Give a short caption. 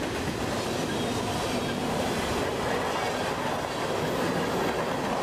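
Freight train of loaded tank cars and covered hoppers rolling past at about 34 mph: steel wheels clicking over the rails under a steady rumble and rattle of the cars.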